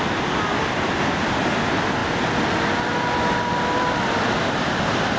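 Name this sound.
waterfall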